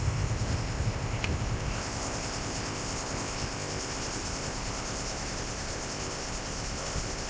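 Insects trilling steadily in a high, finely pulsing chorus that grows louder about one and a half seconds in. A single short high chirp sounds shortly before.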